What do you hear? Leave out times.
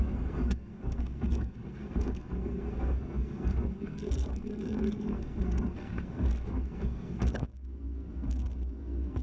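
Motorboat running at speed over choppy water.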